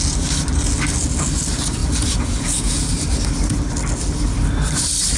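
Hobby knife blade scratching and dragging through printer paper on a cutting mat, in short irregular strokes with a louder rasping stroke near the end. The blade is dull, so it tears the paper rather than slicing it cleanly.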